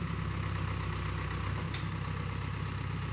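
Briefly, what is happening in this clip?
Backhoe loader's diesel engine running.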